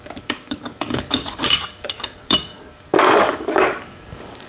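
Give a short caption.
Steel snap ring pliers working the rear snap ring off a Borg-Warner T10 four-speed mainshaft.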